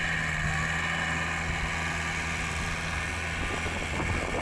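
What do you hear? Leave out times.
Iseki tractor's diesel engine running steadily under load as it pulls a rotary tiller through paddy mud.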